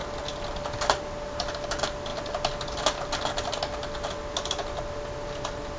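Computer keyboard being typed on: a quick, irregular run of key clicks as a line of text is entered.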